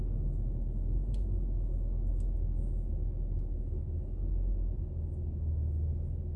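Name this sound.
car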